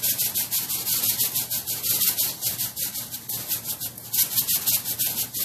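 Salt being shaken from a plastic shaker bottle, the grains rattling in rapid, even shakes.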